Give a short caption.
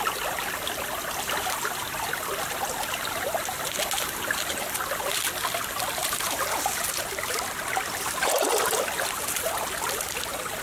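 Steady trickle of running water.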